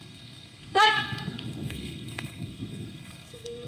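A girl's loud, short shouted drill command, once, about a second in, followed by a low murmur. A faint steady tone sets in near the end.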